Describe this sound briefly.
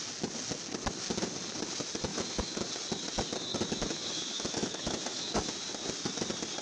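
Fireworks display in a dense, continuous barrage: rapid crackling and bangs from rising comets and bursting shells.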